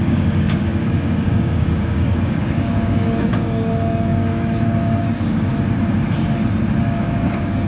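Large Hitachi hydraulic excavator at work digging and swinging a bucket of soil: a steady, heavy diesel rumble, with a thin steady whine coming in about two and a half seconds in.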